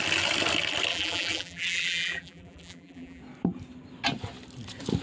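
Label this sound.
pouring water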